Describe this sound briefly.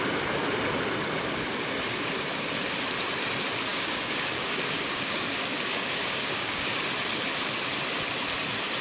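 Shallow rocky stream running over stones: a steady rush of water whose tone changes suddenly a few times.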